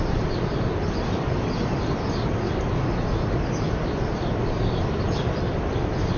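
Steady outdoor background noise with scattered high bird chirps.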